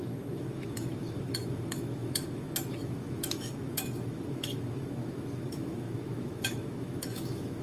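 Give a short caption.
A metal spoon clinking and scraping against a ceramic plate in short, irregular taps while someone eats, over a steady low hum.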